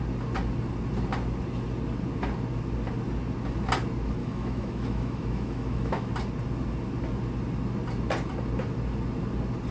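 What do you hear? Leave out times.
A steady low hum, with scattered sharp clicks and taps, about ten in all and at irregular spacing, as a hand food chopper knocks against a plastic bowl of cooked cabbage.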